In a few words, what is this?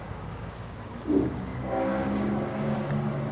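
train horn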